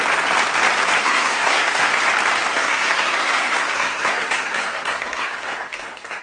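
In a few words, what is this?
applause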